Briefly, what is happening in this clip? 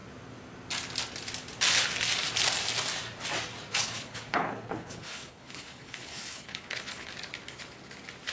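Kitchen handling sounds.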